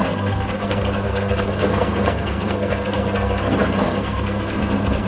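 Bench drill press running with a steady hum while its bit drills a small hole through the top of a cast silver pendant.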